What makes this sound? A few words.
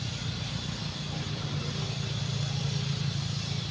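engine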